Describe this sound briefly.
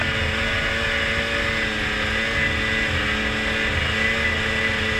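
Ski-Doo 600 RS snowmobile's two-stroke twin engine running under throttle as the sled is driven across grass, its pitch wavering slightly.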